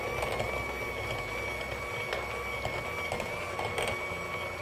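Electric hand mixer running steadily with a high whine as its beaters whip cream cheese in a glass bowl, with a few sharp clicks of the beaters against the bowl.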